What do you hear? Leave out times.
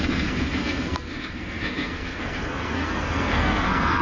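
Steam-hauled passenger train behind a Pt47 locomotive rolling away, its carriage wheels clacking over the rail joints. The rumble slowly fades as the train draws off.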